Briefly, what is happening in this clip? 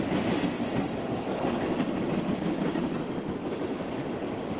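Loaded tank cars of a freight train rolling past close by: steel wheels on the rails making a steady, loud rumble.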